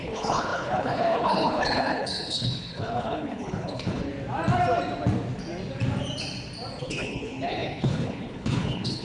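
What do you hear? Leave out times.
Basketballs bouncing on a hardwood gym floor, scattered thuds through the stretch, mixed with players' voices and calls, all echoing in a large indoor hall.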